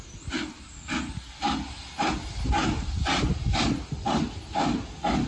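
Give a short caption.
Morehead & North Fork No. 12, a 0-6-0 steam locomotive, working a freight train toward the listener: an even, quick beat of exhaust chuffs that grows louder as it approaches.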